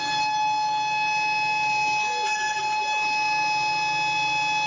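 Water-cooled 60,000 RPM VFD spindle running at about 52,000 RPM, a loud, steady high-pitched whine, as its 10 mil endmill mills traces into a copper-clad FR4 circuit board.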